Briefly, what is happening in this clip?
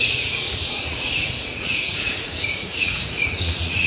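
Nearly silent: faint high chirping over a soft hiss, with soft, irregular low thumps of slow, careful footsteps on a dusty floor.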